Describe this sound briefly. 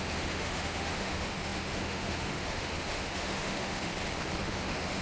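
A light aircraft's engine and propeller running at a steady low hum, under a constant rush of airflow on the camera's microphone during the climb-out after take-off.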